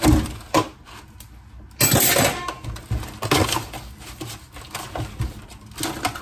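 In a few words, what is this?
foil pan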